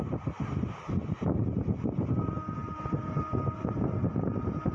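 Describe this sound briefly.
Horn of the Hazarduari Express sounding as the express runs through the station without stopping.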